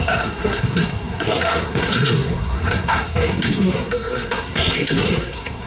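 Liquid sloshing and swishing in a large aluminium pot as a long metal ladle stirs chicken pieces through a spiced, watery marinade, in repeated strokes about every half second to second.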